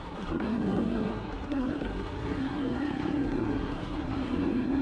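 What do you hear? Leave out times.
Enduro motorcycle engine revving in short on-off bursts as the throttle is opened and closed.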